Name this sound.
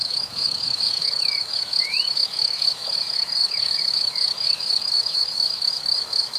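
insects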